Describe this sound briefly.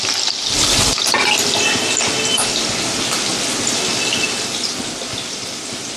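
Prawns frying in hot oil in a kadai, a steady sizzle full of small crackles and spits, with a metal spatula stirring and lifting them in the pan.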